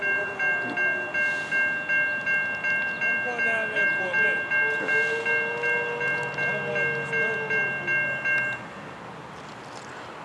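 A railroad grade-crossing warning bell ringing in quick, even strokes, about three a second, warning of an approaching train. It stops suddenly about eight seconds in, leaving a steady background hiss.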